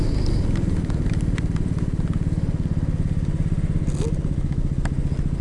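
KTM Duke 200's single-cylinder engine running steadily at low revs as the motorcycle creeps forward in stopped traffic, with a few faint clicks.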